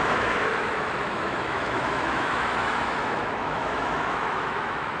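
Steady outdoor traffic noise, an even rushing hum that starts suddenly and eases off slightly.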